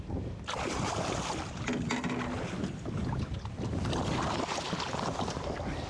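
Wind buffeting the microphone and water splashing around a small boat, getting suddenly louder and brighter about half a second in.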